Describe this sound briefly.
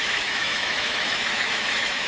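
Band sawmill machinery running steadily, a continuous mechanical hum and hiss.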